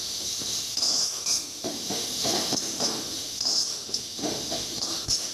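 Onion, garlic and green chillies frying in butter in a pan, sizzling, while a stirring utensil scrapes and clinks against the pan in quick irregular strokes. Two sharp knocks on the pan a little before the end.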